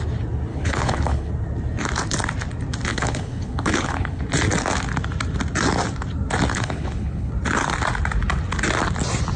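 Slow, uneven footsteps crunching on crusted, icy snow.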